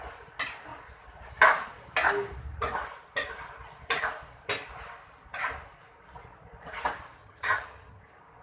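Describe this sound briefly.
A metal cooking utensil clanking and scraping against a frying pan as food is stirred on the stove, in quick uneven strokes.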